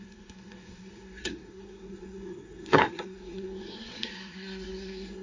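A few light clicks and one sharp knock about two and a half seconds in, from fishing tackle being handled in an aluminium boat, over a steady low hum.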